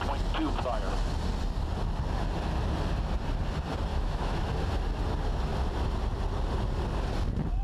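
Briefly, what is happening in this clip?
Wind roaring through the open door of a jump plane in flight, over the steady drone of the aircraft's engine.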